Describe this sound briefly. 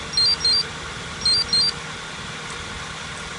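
2017 Mini Clubman engine idling steadily, just started by remote starter. Over it.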